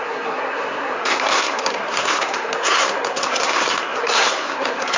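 Plastic instant-noodle packets crinkling as they are handled and moved about, in irregular crackly bursts that start about half a second in.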